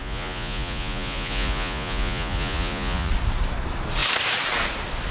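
Nico Kick-Starter ground fountains hissing as their fuse burns and they ignite, with a stronger spurt of hiss about four seconds in. Wind rumbles on the microphone.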